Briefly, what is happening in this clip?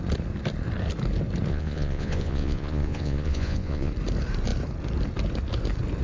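O gauge model train running along garden track, heard from a camera riding on it: a loud steady rumble of wheels and drive on the rails, with frequent small clicks.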